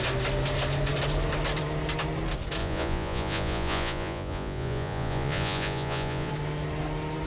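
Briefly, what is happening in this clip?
Mitsubishi Lancer Evolution IX rally car's turbocharged four-cylinder launching from the stage start and accelerating hard through the gears, engine pitch climbing and dropping back at each upshift, heard from inside the cabin. Gravel clatters against the underbody throughout.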